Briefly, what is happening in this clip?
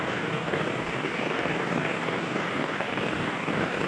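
Steady rain falling on a wet asphalt road, an even patter of drops at a constant level.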